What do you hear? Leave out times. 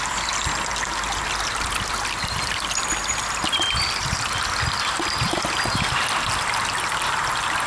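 Small shallow river running steadily: a continuous rushing babble of flowing water.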